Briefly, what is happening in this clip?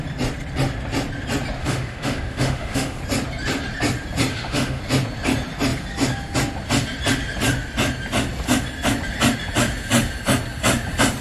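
Durango & Silverton narrow-gauge steam locomotive No. 473, a K-28 2-8-2, working past with a steady, evenly spaced exhaust chuff and a hiss of steam.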